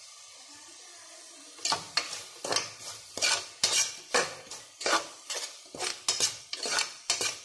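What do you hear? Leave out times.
Sliced onions, carrots and green chillies sizzling in oil in a pressure cooker as they are sautéed, with a spatula scraping the base now and then.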